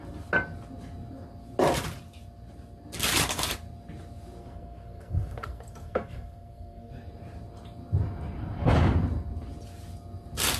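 Kitchen handling noises: a sharp knock about one and a half seconds in, then several short rustling noises and a few light clicks as utensils are moved about on the table.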